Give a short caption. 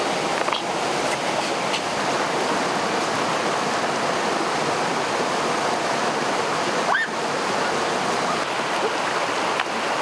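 Steady rushing of a rocky stream and waterfall, an even water noise throughout.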